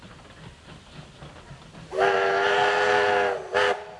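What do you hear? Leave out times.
Steam locomotive whistle sounding for a level crossing.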